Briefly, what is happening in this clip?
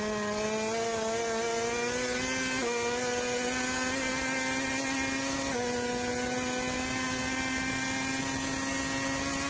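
Sport motorcycle engine running steadily at high revs at highway speed, its pitch stepping up or down slightly a few times, over wind and road noise.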